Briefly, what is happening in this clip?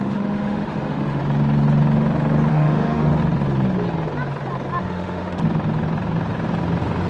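Isuzu Panther engine running steadily while water from a garden hose runs through the radiator and splashes out of an open coolant hose during a radiator flush.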